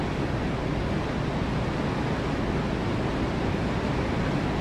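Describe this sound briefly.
Steady rushing of whitewater at Barnafoss, the waterfall and rapids on Iceland's Hvítá river, growing slowly a little louder.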